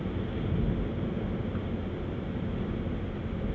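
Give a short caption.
Mini Cooper S 2.0-litre turbo engine and tyre noise, heard from inside the cabin as the car drives at a steady pace. It is a steady low drone with no sudden sounds.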